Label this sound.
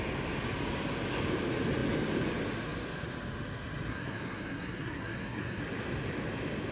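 surf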